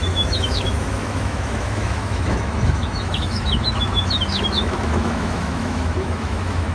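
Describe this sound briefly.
Road traffic crossing the railroad after the gates lift: trucks and cars drive over the crossing with a steady low engine rumble.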